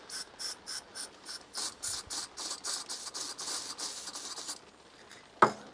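Carburettor cleaning file rasping back and forth in a jet passage of an Amal 379 carburettor, about three strokes a second for four or five seconds, working loose a blockage. A single sharp knock near the end.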